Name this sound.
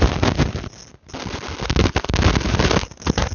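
crackle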